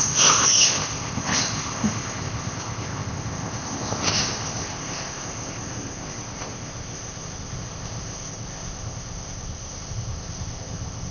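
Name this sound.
insects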